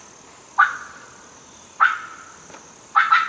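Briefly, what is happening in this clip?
Crystal pot turkey call run in hen yelps to strike a gobbler: a few single sharp yelps.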